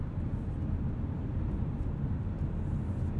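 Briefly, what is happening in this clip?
Cabin noise of a 2020 Mazda CX-5 cruising at about 70 mph on the highway: a steady low road and tyre rumble with some wind noise coming through the glass.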